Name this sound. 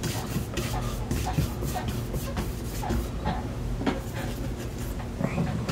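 paintbrush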